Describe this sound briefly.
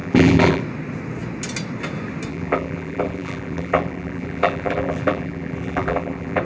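Handling clatter from a dental articulator with its stone casts and a silicone putty index.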